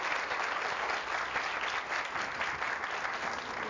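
Audience applauding at the end of a lecture: steady, dense clapping from a room full of people, easing off just as it ends.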